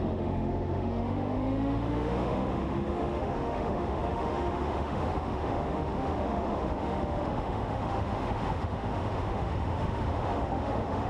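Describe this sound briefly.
KTM 1190 Super Adventure S V-twin engine under way on a winding road.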